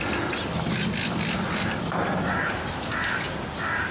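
A bird cawing: three short, similar calls in the second half, over faint knocks and scuffling.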